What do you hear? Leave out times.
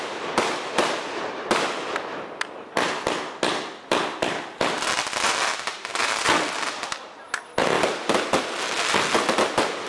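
Fireworks display.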